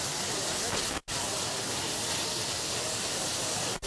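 Ground beef sizzling in a stainless steel pan on high heat, a steady hiss while it is stirred and broken up. The sound cuts out briefly just over a second in.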